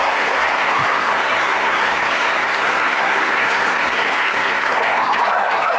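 Audience applauding steadily, with a few voices calling out near the end.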